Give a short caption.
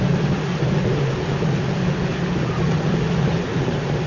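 TIP TIG welding of 904 stainless steel under argon.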